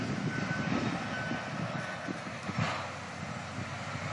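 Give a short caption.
Caterpillar D7 bulldozer's diesel engine running under load with its tracks clanking, heard through the bush as it pushes a fire break, a steady rumble throughout.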